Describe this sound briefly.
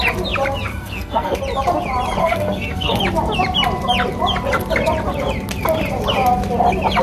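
A flock of chickens feeding, clucking and calling over one another in a steady chatter of short falling calls, with scattered sharp clicks.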